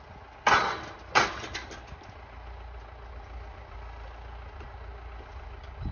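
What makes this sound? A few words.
tractor engine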